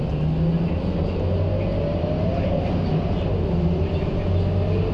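Steady low drone of a Scania K230UB city bus's engine and road noise, heard from inside the moving bus. A whine in the middle pitch slowly rises, sags a little past halfway, then climbs again as the bus pulls along.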